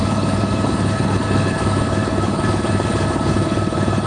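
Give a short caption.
Helicopter turbine engine and rotors heard from inside the cabin while descending to land: a steady, loud drone with a constant whine riding over it.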